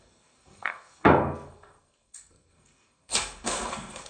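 A few sharp knocks and thuds: a light one just under a second in, the loudest a moment later with a short ringing tail, then two more in quick succession near the end.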